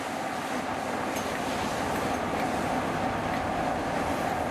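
Train running on the rails, a steady rumble with a steady whine above it, growing slightly louder.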